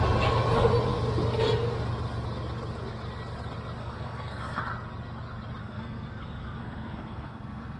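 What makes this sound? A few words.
train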